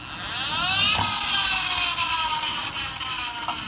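Toy dump truck whirring as it is pushed along: a whine that rises in pitch for about a second, then falls slowly as the truck rolls away.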